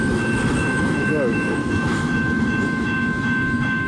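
CN intermodal freight train rolling past a grade crossing, its wheels rumbling and clattering on the rails. Under it the crossing's warning bell rings steadily, its strikes standing out more clearly in the last second or so as the end of the train clears.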